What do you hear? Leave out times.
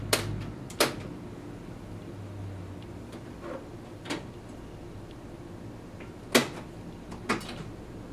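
Plastic push-buttons and switches on a 1985 Emerson portable TV/AM-FM radio/cassette set being pressed one after another: about a dozen sharp clicks at irregular intervals. The set, tried on batteries, is getting nothing.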